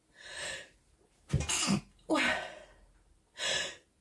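A woman sneezing: a soft breath in, then two sharp sneezes close together, and a softer breath near the end.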